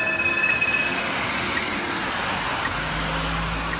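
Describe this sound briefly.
Street traffic and a passing tram.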